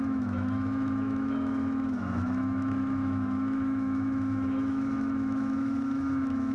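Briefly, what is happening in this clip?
Polaris snowmobile engine running at steady high revs, its pitch dipping briefly a few times.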